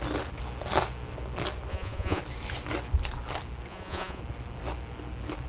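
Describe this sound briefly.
Close-miked eating of crunchy fried chicken skin: crisp bites and crunchy chewing, with a steady low hum underneath.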